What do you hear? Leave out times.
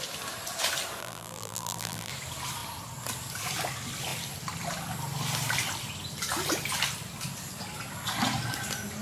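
Clay pot being dipped into a shallow stream and filled, with repeated splashes and sloshing water.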